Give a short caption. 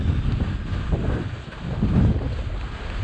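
Wind buffeting a GoPro's microphone while skiing downhill, with the hiss and scrape of skis on snow.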